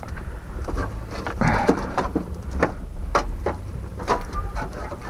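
Wood fire being tended: scattered sharp crackles and knocks, about two a second at their busiest about two seconds in, over a steady low rumble, as the burning wood and embers are shifted across the grill.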